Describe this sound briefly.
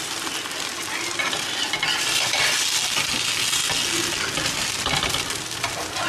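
Rava dosa sizzling in oil on a hot tawa, while a steel spatula scrapes under it and clicks against the pan several times as it loosens and folds the crisp dosa.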